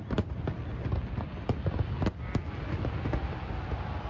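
Aerial fireworks shells bursting in quick succession: a rapid string of booms and bangs that thins out after about two and a half seconds, over a steady crackle and rumble.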